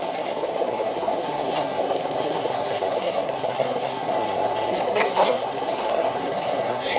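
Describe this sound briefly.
Steady city-street background hum of distant traffic.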